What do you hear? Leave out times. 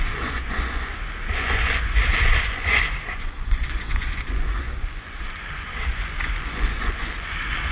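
Snowboard edge scraping and chattering over bumpy, cut-up snow in a continuous hiss that swells and fades with each turn, with wind rumbling on a moving action-camera microphone.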